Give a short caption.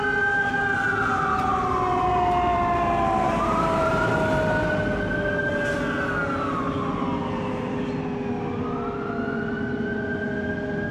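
Fire truck siren on a 2020 Pierce Impel PUC wailing, its pitch rising and falling again and again.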